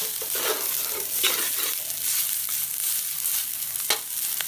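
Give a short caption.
Rice and diced sausage sizzling in a stainless-steel wok while a metal spatula scrapes and turns them, stir-frying.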